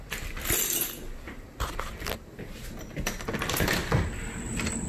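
Sharp metallic clicks and knocks of a glass French door's handle and lock being worked and the door pulled open. About four seconds in, a steady high-pitched insect drone from outside comes in as the door opens.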